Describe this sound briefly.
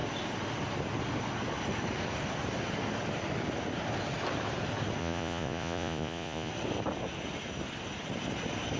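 Steady street traffic noise while riding through dense motorbike and bus traffic: a continuous drone of scooter engines and road noise.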